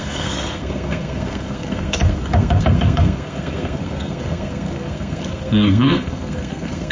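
Pots on the boil hissing steadily. About two seconds in comes a quick run of knocks lasting about a second. Near the end there is a short appreciative "mmm" from the man tasting the sauce.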